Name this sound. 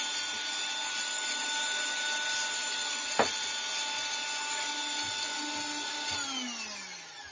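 hand mixer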